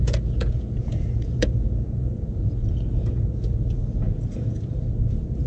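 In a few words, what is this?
hands handling parts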